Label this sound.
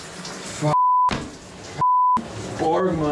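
censor bleep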